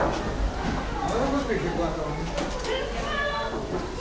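Indistinct talking of people nearby, with no other distinct sound standing out.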